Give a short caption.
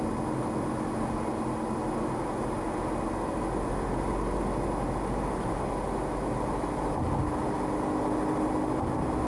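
Steady road and engine noise of a car driving at speed, heard from inside the cabin.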